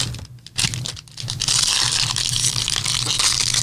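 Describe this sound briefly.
Baseball card pack wrappers being torn open and crinkled by hand, in two long bursts and a shorter one.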